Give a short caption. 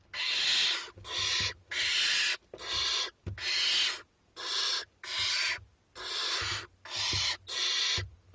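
Barn owl chicks giving their rasping, hissing begging calls (the 'snoring' food call), over and over.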